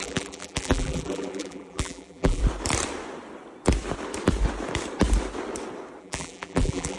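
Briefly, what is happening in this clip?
Aerial fireworks set off close by and bursting overhead.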